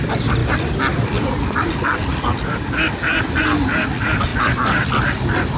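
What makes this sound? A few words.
duck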